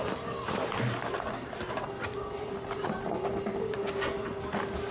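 Light scattered clicks and rustles of a subscription box and its packaging being handled and opened, over a faint steady hum.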